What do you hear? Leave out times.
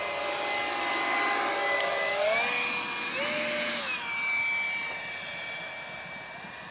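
Electric ducted fans of an RC XB-70 Valkyrie model whining, the pitch stepping up and down as the throttle is worked.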